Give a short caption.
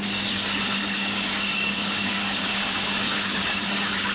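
Metal lathe running under power, turning a flange with the cutting tool throwing off long chips.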